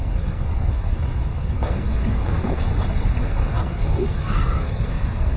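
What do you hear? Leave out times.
Insects chirping.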